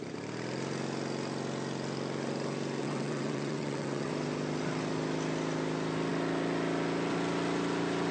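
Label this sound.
go-kart engine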